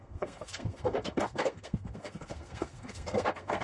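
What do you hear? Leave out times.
Vinyl plank flooring installation: scattered knocks and clicks of planks being handled, set down and fitted, with footsteps. Two short bursts of a power tool stand out.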